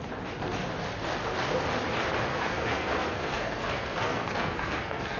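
Audience applauding in a large hall, the clapping swelling about half a second in and fading near the end.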